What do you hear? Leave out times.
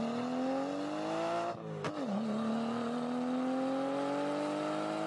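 BMW E92 335i's turbocharged N55 straight-six, with a BMS downpipe, JB4 stage II tune and AE quad exhaust, at full throttle through the gears.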